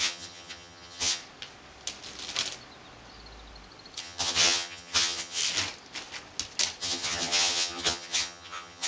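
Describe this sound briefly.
Dog scratching and pawing at a whole watermelon with its claws.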